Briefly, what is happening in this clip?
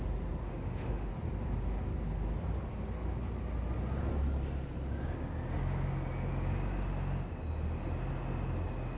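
Boat engine running steadily, a continuous low drone.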